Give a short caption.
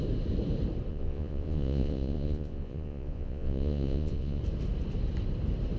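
Wind rumbling over the microphone of a camera riding on a moving e-bike, a steady low rumble that rises and falls, with road traffic alongside.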